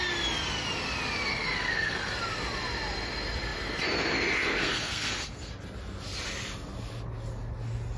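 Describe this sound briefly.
Small electric air pump motor running with a steady whine.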